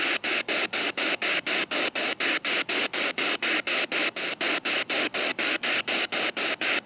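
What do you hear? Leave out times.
Spirit box radio scanner sweeping through frequencies with its antenna down, so it picks up almost no stations.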